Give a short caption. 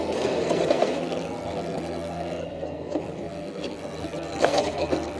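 Military patrol truck's engine running with a steady rumble, heard from the open gun turret.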